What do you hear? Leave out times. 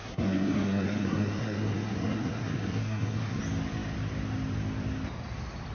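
Road traffic outside an airport terminal.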